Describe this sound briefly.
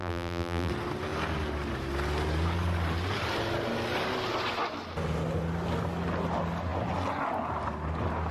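A small road car's engine is revving under load as it climbs a slippery mud trail, with tyre noise and wind buffeting the microphone held outside the window.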